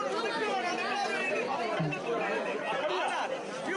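Several voices talking over one another at once.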